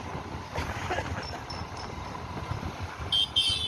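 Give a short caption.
Motorcycle running along a city street, a steady low engine and road rumble with rushing air.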